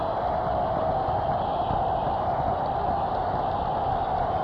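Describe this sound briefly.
A large arena crowd cheering and applauding in a steady roar, heard on a dull-sounding audience recording.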